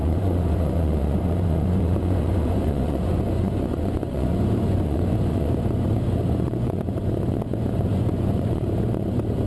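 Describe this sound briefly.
Cessna 172's six-cylinder Continental O-300 engine and propeller running steadily as the plane rolls over a grass strip, heard from inside the cabin.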